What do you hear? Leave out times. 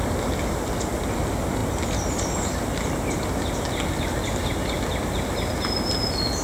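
Steady rain falling into a puddle and on the ground around it, an even hiss throughout.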